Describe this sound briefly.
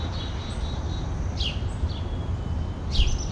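Small birds chirping.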